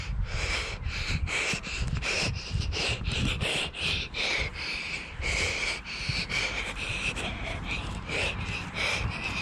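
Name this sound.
breathing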